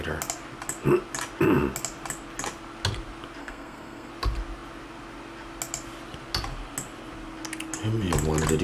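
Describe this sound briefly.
Computer keyboard keys clicking at an irregular pace as editing shortcuts are pressed, over a faint steady hum.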